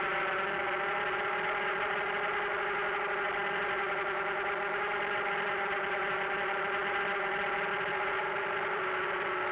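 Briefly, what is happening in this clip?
Multirotor drone's electric motors and propellers running in flight, a steady whine of several tones that shifts slightly in pitch now and then as the drone manoeuvres.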